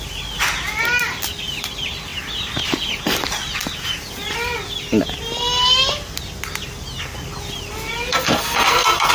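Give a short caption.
Domestic chickens clucking now and then in short calls.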